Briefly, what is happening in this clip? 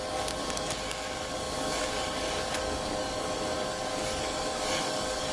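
TIG welding arc burning steadily: an even hiss with a steady hum underneath.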